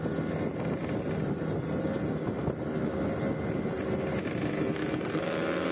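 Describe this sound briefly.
Yamaha RX King two-stroke motorcycle engine under way, heard from the bike itself. Its pitch rises and falls with throttle and gear changes.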